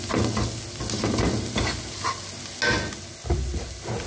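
Sliced onions and ground spices sizzling in a granite-coated frying pan, with a wooden spatula stirring and scraping against the pan in a run of strokes. A sharper clack comes about three seconds in. After that the stirring stops and the sizzle goes on.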